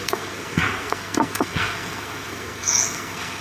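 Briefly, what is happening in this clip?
Hands rubbing marinade into a raw chicken on a wooden board: soft wet handling noises with occasional sharp clicks.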